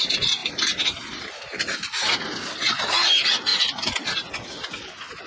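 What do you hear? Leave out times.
Irregular clicks, taps and scraping of steel parts being handled and fitted on a metal sawmill frame.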